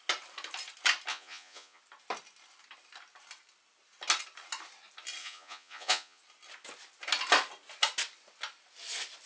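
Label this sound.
metal parts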